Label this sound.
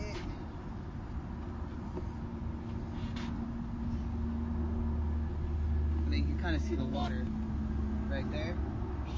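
spray bottle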